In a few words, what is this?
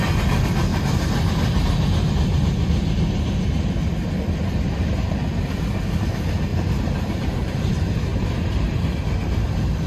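freight train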